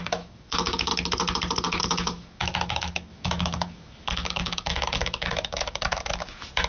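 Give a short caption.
Fast typing on an Asus ROG Falchion RX Low Profile 65% wireless mechanical keyboard, a dense run of muted key clicks broken by a few short pauses. It has lubed low-profile switches and two layers of damping foam, giving a sound without rattle or ping.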